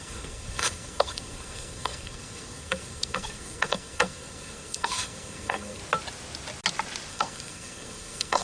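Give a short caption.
Wood crackling and snapping.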